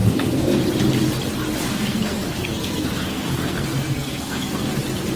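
Steady rain falling, a continuous hiss with scattered drop hits.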